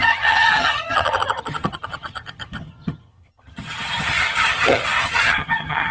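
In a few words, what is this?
trowel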